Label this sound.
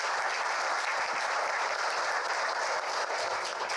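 applause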